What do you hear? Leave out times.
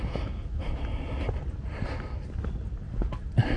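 Heavy, rhythmic breathing of a hiker climbing a steep track, with footsteps on the path over a steady low rumble.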